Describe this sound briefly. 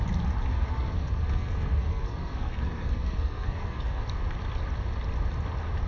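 Water sloshing and trickling around a person's legs as they wade slowly through a shallow inflatable pool, over a steady low rumble.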